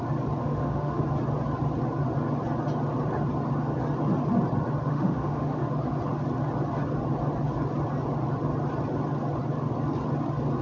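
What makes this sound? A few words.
hum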